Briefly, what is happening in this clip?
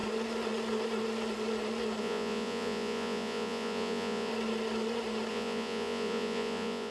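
NutriBullet personal blender motor running, blending a soft banana, egg yolk and oil mixture.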